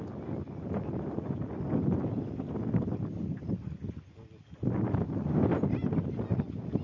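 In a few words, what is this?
wind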